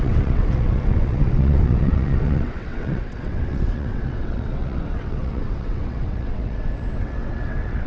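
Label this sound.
bus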